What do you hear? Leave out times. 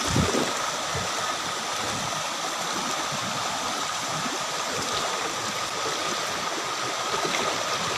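Shallow stream water rushing steadily over rocks.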